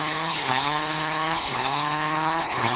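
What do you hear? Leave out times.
Two-stroke Stihl chainsaw ripping lengthwise through a log under load.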